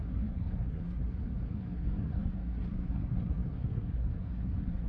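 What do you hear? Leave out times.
Steady low rumble inside the cabin of a Boeing 777-300 airliner taxiing slowly, with its engines at low taxi power and a faint steady whine coming and going above the rumble.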